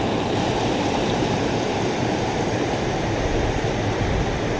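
Creek rapids: shallow water rushing steadily over low shale ledges and riffles.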